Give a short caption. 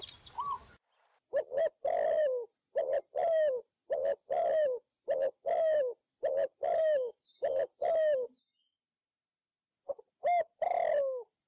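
Doves cooing in runs of short repeated notes, each note falling in pitch, from a mixed call track of spotted, red collared and zebra doves.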